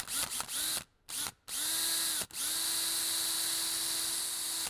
DeWalt Drill 1
Sample of a DeWalt handheld power drill.